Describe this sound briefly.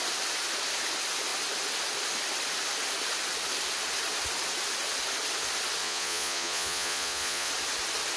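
Small waterfall cascading down a rock face into a shallow stream: a steady rushing splash of water.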